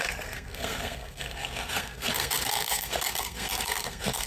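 A plastic bag of hard wax beads crinkling as more beads are shaken out of it, with a dense patter of small clicks and crackles from about two seconds in.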